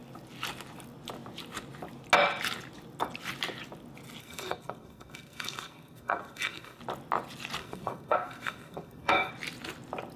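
Wooden pestle pounding pomegranate seeds in a glass bowl, crushing their tough skins: a string of irregular wet, squishy thuds that sound like walking in the mud, with two louder, sharper knocks, about two seconds in and near the end.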